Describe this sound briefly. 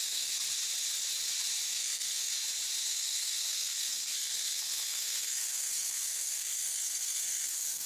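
Pressure cooker whistle blowing.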